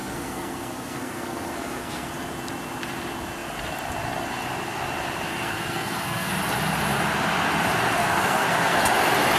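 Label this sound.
bus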